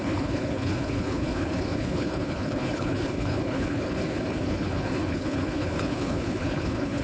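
Steady roar of the stovetop, a steamer pot boiling over a lit gas burner, with a few faint light clicks of a ladle and cup against the pot.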